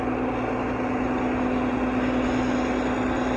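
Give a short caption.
Volvo B9R coach heard from inside the cabin while cruising at speed: its six-cylinder diesel engine runs steadily under road and tyre noise.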